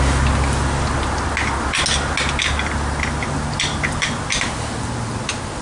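Small metal parts of a Bramah lock clicking and tapping against each other as the lock is dismantled by hand: about a dozen irregular sharp clicks, starting about one and a half seconds in.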